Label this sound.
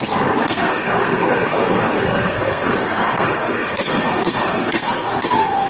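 tool strikes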